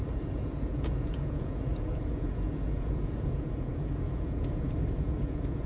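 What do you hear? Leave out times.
Steady low road and engine rumble heard inside a moving car's cabin while cruising.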